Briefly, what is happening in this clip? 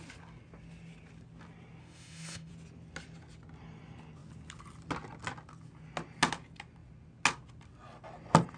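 A plastic Blu-ray case being unwrapped and opened by hand: soft rustling and crinkling of plastic.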